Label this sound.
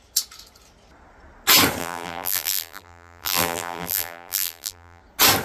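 shotgun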